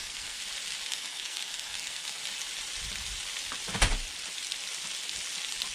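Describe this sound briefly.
Sliced bell peppers, onions and steak strips sizzling steadily on a hot 22-inch Blackstone griddle.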